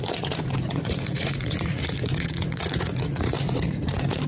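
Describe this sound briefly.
Foil wrapper of a 2020 Bowman Draft jumbo card pack being torn open and crinkled by hand: irregular crackling and rustling of foil throughout.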